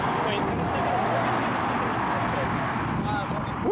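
Loud, steady road-traffic noise from vehicles on the bridge, easing off near the end, with voices talking over it and one short rising-and-falling vocal sound just before the end.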